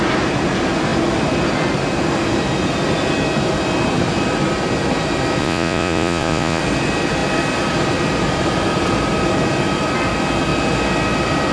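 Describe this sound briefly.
Airliner engines on the runway: first a regional jet's engines with a broad rush and a thin steady whine.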